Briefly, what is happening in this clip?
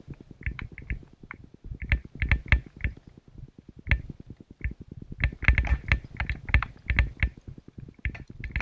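Bicycle rattling and clattering as it jolts over rough grass: a steady jumble of irregular knocks, clicks and thumps.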